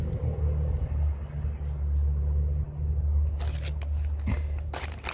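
A clear plastic bag crinkling and rustling as it is handled, in a quick run of crackles starting about three seconds in, over a steady low rumble.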